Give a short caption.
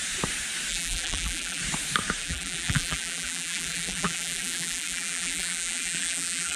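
A steady, high-pitched insect chorus hisses through the forest, with soft, scattered footsteps on a dirt trail.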